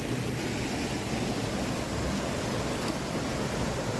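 A shallow river flowing over rocks, a steady loud rush of water with no breaks.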